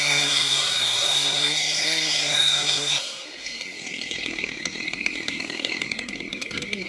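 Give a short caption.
Stihl 064 chainsaw, a ported hotsaw, cutting into the base of a big redwood. The engine pitch keeps dipping and climbing as the chain loads up in the wood and recovers.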